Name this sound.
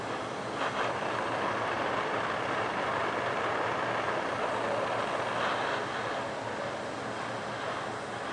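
torch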